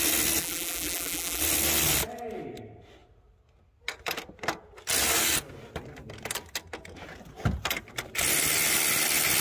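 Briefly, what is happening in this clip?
Handheld power tool motor, like a cordless drill or electric ratchet, running in five bursts.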